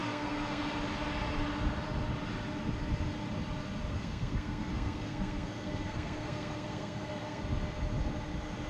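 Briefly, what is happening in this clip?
Boeing 747-400F freighter's four jet engines running at low taxi power: a steady whine of several held tones over a rough low rumble.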